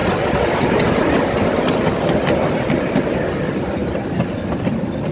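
Miniature live-steam locomotive running along its track, heard from the tender: a steady rumble of wheels on rail with scattered sharp clicks over the rail joints.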